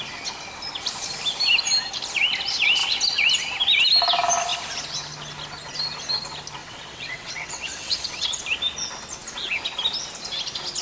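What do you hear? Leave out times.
Small birds chirping and singing in quick high trills, busier at times and sparser in between, with a short lower call that comes back a few times.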